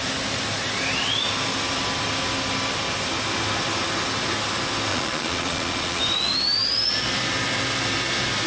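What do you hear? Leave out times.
Makino A71 horizontal machining center running, with a steady hum and hiss.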